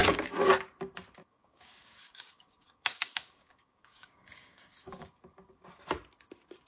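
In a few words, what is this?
packaging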